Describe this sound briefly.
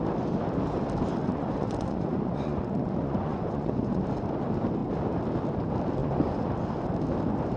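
Wind rushing over the microphone of a handlebar-mounted camera on a road bicycle moving at about 35 km/h, a steady deep rumbling noise with a few faint ticks.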